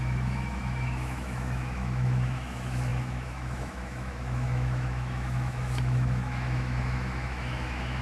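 Siamese cat purring, a low, steady rumble that pauses briefly about every second or so as she breathes in and out.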